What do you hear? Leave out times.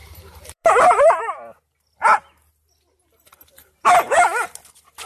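Dogs barking and howling in play.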